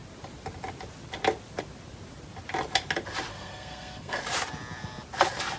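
A cat clicking and tapping at the button of a battery-powered cat toy, then about halfway through the toy's small motor starts with a faint steady whine, with a few more clicks over it.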